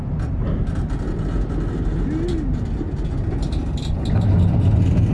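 Freight train rolling past close by: a steady low rumble with irregular clacks of the wheels over the rails, growing louder a little past the middle.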